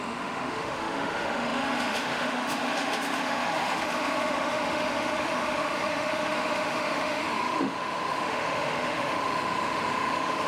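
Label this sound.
film projector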